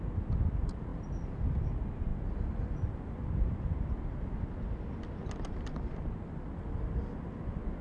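Steady low rumbling noise of riding along a paved bridge walkway, wheels rolling, with a short cluster of sharp clicks about five and a half seconds in.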